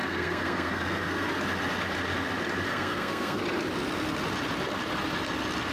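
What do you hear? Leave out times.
Caterpillar 385BL ME excavator working hard, its diesel engine running steadily under load with a low hum and a high whine as it digs and swings a full bucket.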